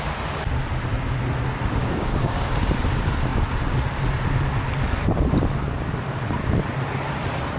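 Wind rumbling over the microphone of a moving bicycle, mixed with the steady noise of road traffic.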